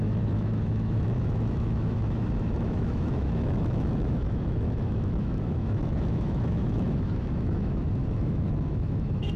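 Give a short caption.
Bajaj Pulsar N160's single-cylinder engine running steadily at a cruising speed of about 80–90 km/h, under steady wind and road noise.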